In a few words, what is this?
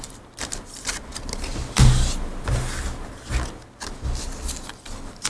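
card pack wrapper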